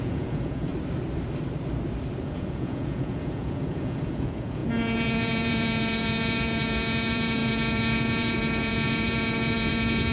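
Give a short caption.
ST44 ('Gagarin') diesel locomotive running, a steady rumble heard from inside its cab.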